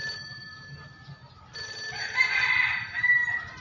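Phone ringtone ringing: one ring stops just after the start, and a second ring sounds from about two seconds in until just past three seconds.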